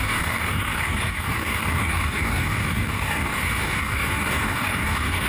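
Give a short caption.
Skydivers' freefall airstream blowing across a helmet-mounted camera's microphone: a loud, steady wind rush that starts suddenly as the jumpers leave the aircraft door.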